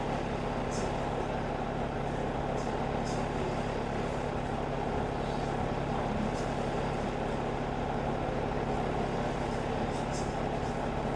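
Steady engine and road drone heard inside a KMB Alexander Dennis Enviro500 MMC double-decker bus on the move, with a low steady hum and faint light rattles now and then.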